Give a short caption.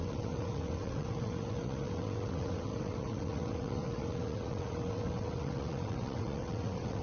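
Light aircraft's piston engine and propeller droning steadily in cruise, heard from inside the cabin, with a low hum under a steady mid-pitched tone and rushing air.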